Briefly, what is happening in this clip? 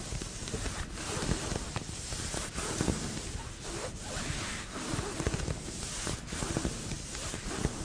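Soft fingernail scratching, a run of short, uneven strokes, simulating a back scratch.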